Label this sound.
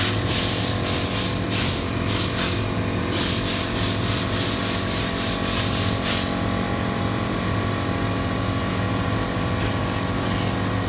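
spray gun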